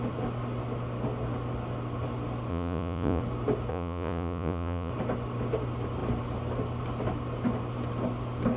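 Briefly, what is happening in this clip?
Electrolux front-load washer tumbling a wet moving blanket in its wash: a steady motor hum with water sloshing and small splashes and knocks throughout.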